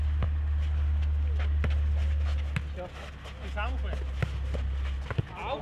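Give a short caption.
Nohejbal (futnet) ball being kicked, headed and bouncing on a clay court.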